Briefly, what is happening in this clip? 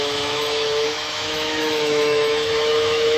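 Metabo angle grinder running steadily under load, its wheel grinding body filler off a steel sill panel; the motor's pitch sags slightly now and then as it is pressed into the work.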